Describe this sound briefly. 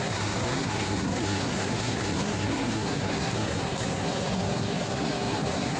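Steady city street background: a constant low hum of traffic, with no single event standing out.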